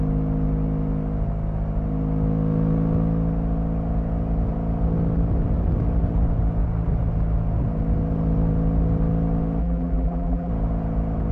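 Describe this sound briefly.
Motorcycle engine and exhaust heard from the riding position at a steady road speed, with a dense low rumble underneath.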